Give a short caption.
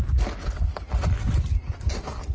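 Footsteps crunching on loose gravel as someone walks along, a run of short irregular steps.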